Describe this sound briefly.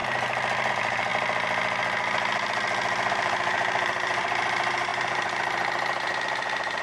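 Homemade tin-can Stirling engine, heated by an alcohol lamp, running fast and steady with an even mechanical hum. It is at top speed, which the builder puts above 2000 RPM.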